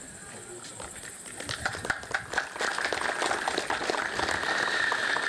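Audience applause after a speech: a few scattered claps about half a second in build into denser, steady clapping from a seated crowd.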